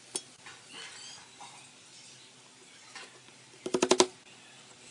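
Wooden mallet tapping a nail into a drilled pine strip: a quick run of about five sharp, ringing taps about four seconds in, after a single light tick near the start.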